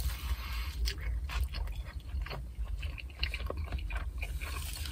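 A person biting into a soft breakfast burrito and chewing the mouthful, faint and close, with small irregular mouth clicks.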